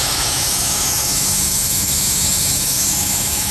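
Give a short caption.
Pressure washer running, its water jet a steady hiss with a low hum underneath.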